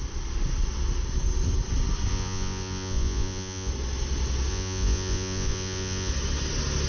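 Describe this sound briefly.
1996 Volvo garbage truck running on liquefied natural gas, approaching and pulling alongside: its engine drone grows louder as it nears.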